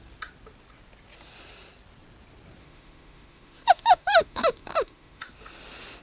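About four seconds in, an animal gives a quick run of five or six short yelps, each falling in pitch, lasting just over a second. Before it there is only faint rustling and a tick or two.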